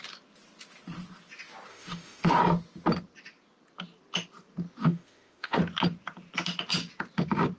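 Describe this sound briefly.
Small metal parts and hand tools clicking and clattering on a workbench during a brake caliper rebuild.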